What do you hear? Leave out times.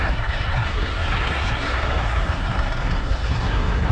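Wind buffeting the microphone and skis hissing and scraping over a groomed snow piste during a continuous downhill run, steady throughout.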